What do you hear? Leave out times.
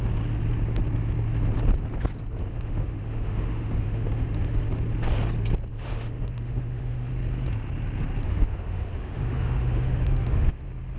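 A 2000 Honda Shadow Aero 1100's V-twin engine droning under way, heard from the rider's helmet with wind rushing over the microphone.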